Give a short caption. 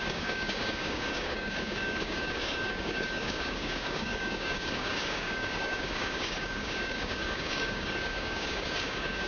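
Freight cars of a long mixed freight train rolling past close by, steel wheels clacking over the rail joints in a steady rumble. A thin, steady high-pitched tone rides over it.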